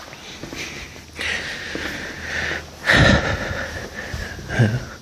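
A man breathing close to the microphone: a loud, short breath about two and a half seconds in and a smaller sigh near the end, over faint room noise.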